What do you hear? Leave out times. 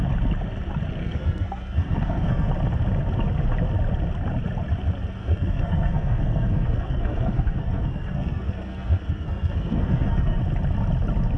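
Underwater rush of a diver breathing through a regulator.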